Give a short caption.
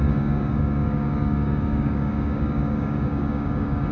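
Airbus A320 turbofan engine heard from inside the cabin near the wing during the climb after takeoff: a steady, unbroken jet drone with a low rumble and several steady tones over it.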